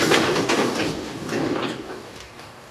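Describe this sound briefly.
Sandpaper wrapped around a paint paddle being rubbed by hand over the edge of a painted car fender.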